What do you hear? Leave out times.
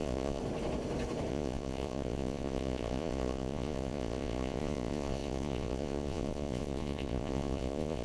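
BR Standard Class 9F 2-10-0 steam locomotive running along the line, heard close up from outside the engine: a steady, loud rumble with no breaks.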